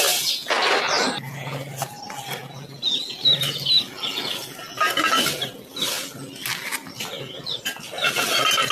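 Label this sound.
egg and bowl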